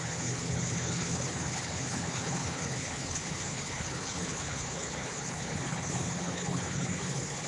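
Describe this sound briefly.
Engine and road noise heard inside the cab of a heavy vehicle on the move.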